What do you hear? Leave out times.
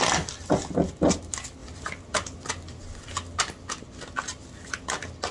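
A deck of oracle cards being shuffled and handled by hand: many soft, irregular card clicks and flicks.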